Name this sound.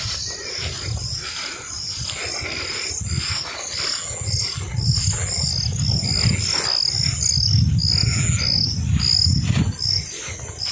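insect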